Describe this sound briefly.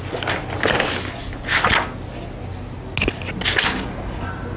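Handling noise.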